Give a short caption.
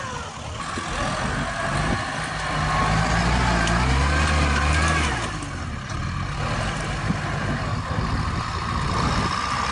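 Kubota tractor's diesel engine working hard as its front blade pushes soil and brush. The engine note rises and falls with the load, with a few abrupt breaks.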